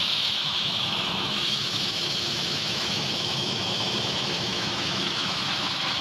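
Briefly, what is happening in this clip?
Grain threshing machine running steadily, with threshed grain pouring from its outlet.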